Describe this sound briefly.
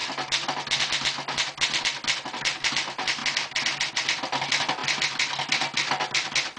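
1968 Commodore 2200 portable manual typewriter being typed on briskly: a rapid, uneven run of sharp key and typebar strikes on the paper.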